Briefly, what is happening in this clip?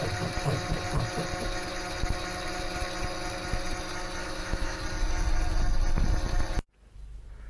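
Mini lathe running.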